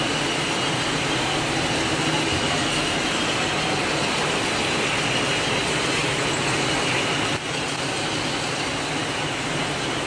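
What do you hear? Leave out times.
Servo-driven wood rotary cutting machines (veneer peeling lathes) running as logs are peeled into veneer.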